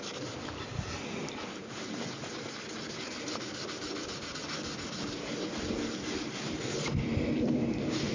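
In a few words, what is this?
rag rubbing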